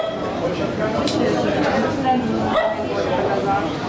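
A dog yelping and yipping a few times, the first sharp yelp right at the start, over people's chatter.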